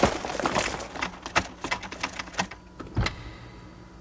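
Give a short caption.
Fire crackling.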